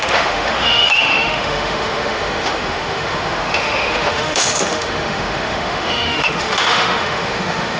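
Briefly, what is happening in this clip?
About a dozen irregular, sharp metallic pings and clanks, several with a brief ringing tone, echoing through an inflated indoor sports dome over a steady low hum.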